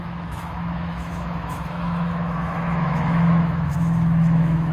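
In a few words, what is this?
vehicle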